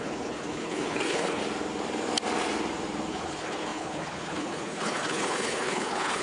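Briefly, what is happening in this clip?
Bell Boeing V-22 Osprey tiltrotor flying low in helicopter mode, its two big proprotors and turboshaft engines making a steady droning hum of several pitched tones. The sound grows gradually louder as the aircraft approaches.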